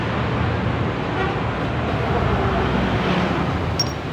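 Steady road traffic noise with a low rumble, and a short metallic clink of metal parts near the end.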